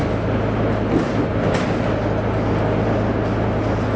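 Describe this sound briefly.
Volvo B9TL bus's rear-mounted six-cylinder diesel running steadily at cruising speed, heard from inside the lower deck together with road and tyre noise.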